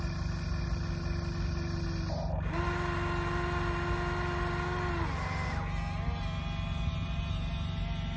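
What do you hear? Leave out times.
Electric drive motors of a Huina radio-controlled model excavator whining as the boom, arm and bucket move, the whine changing pitch a few times, over a steady low hum.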